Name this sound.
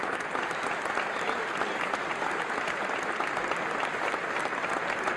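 applause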